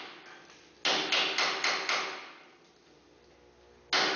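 A hammer striking a punch held against the lip of the old steel inner bushing sleeve in an IH Scout 800 frame's shackle hanger, banging the edge up to start the sleeve out. A run of about five ringing metal blows, roughly four a second, starts about a second in, and another run begins near the end.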